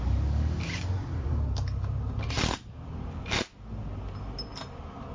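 Cordless impact driver fired in short bursts, tightening the nut on a shaft of a Bajaj engine casing: a few brief hammering rattles, the loudest about two and a half seconds in, over a low steady rumble.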